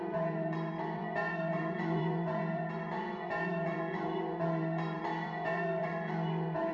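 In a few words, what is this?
church bell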